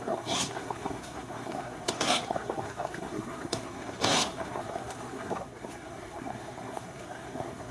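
Vinegar sauce simmering and bubbling in a wok, while a utensil scoops it up and pours it back over the fish, with several brief clinks and splashes, the loudest about two and four seconds in.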